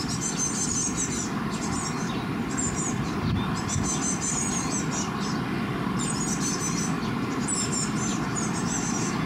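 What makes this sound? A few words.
songbird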